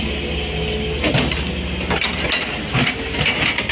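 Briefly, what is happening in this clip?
SANY SY220C hydraulic excavator's diesel engine running steadily, under repeated knocking and clattering of stone as the bucket works the rock.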